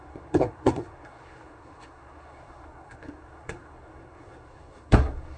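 A few knocks and clunks of handling during the installation work, two close together about half a second in and the loudest a heavy thump near the end, over a low steady hum.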